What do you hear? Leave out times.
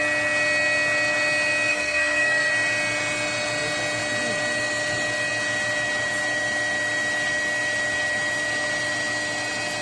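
Six-axis CNC door processing center running as it machines a wooden door panel: a steady spindle whine over machine and extraction noise.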